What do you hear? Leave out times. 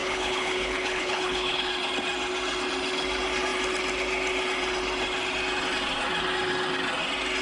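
Corded electric garden branch shredder running with a steady hum, grinding up small branches fed into its hopper.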